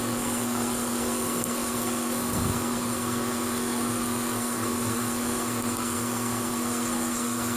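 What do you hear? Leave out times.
Steady electrical hum over a faint hiss.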